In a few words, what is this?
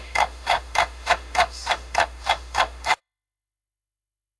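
clock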